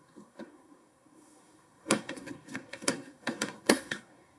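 Heatsink screws being driven down onto a mini PC's CPU heatsink with a screwdriver. A couple of faint taps come first, then about two seconds in a quick run of sharp metal clicks and knocks.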